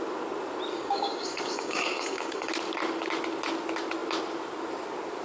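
Birds chirping: a flurry of quick, sharp notes and short rising and falling chirps between about a half and four seconds in. Under it runs a steady faint hum.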